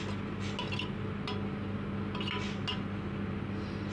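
A handful of light clinks from a steel bowl as chopped tomatoes are tipped out of it into a bowl of chopped vegetables, the loudest about two and a half seconds in, over a steady low hum.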